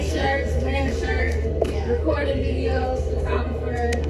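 A woman speaking, indistinct, in a large echoing room, over a steady low hum.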